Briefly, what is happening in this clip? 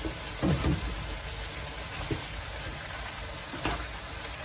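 Food sizzling steadily in a frying pan.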